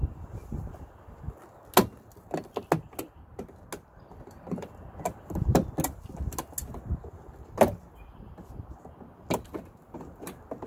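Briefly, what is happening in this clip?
Plastic trim retaining clips clicking and snapping as trim clip pliers pry a vehicle's rear sill trim panel loose: an irregular run of sharp clicks.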